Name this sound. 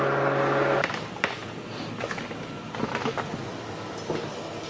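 floor sweeper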